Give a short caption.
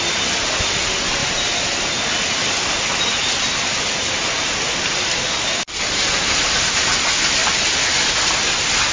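Heavy downpour: a steady hiss of rain falling on pavement and other hard surfaces.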